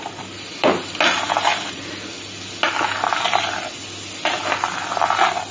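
A metal spoon stirring okroshka, chopped vegetables in a fizzy soured-milk drink, in a stainless-steel pot: wet sloshing with sharp clinks of the spoon against the pot, the loudest two about half a second in and a few more near the end.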